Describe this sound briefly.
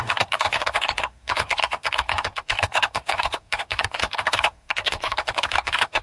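Rapid keyboard-typing clatter: a fast, dense run of key clicks with a few short breaks.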